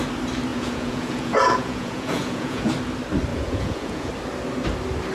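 A dog barks once, sharply, about a second in, over a steady low mechanical hum, with a few faint clicks around it.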